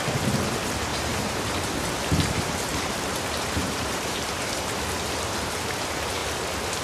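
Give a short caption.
Steady rain falling on wet ground.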